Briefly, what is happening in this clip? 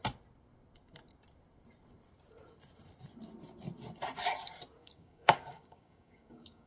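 Chef's knife slicing raw chicken breast into strips on a plastic cutting board, with a few sharp taps of the blade on the board.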